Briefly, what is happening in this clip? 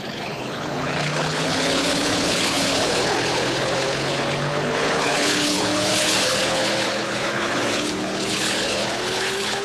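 Several vintage Trans-Am racing cars with small-block V8 engines running hard through a corner one after another. Their engine notes overlap and rise in pitch as they accelerate.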